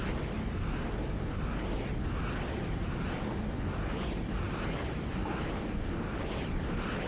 warns, skarlerdyk: wind turbine - the city, the country & me: wind turbine
wind turbine
the city, the country & me: june 15, 2014